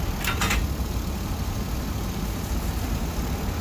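Two short clicks, a quarter of a second apart about half a second in, as the ECU's circuit board and aluminium case are handled. Under them runs a steady low background rumble.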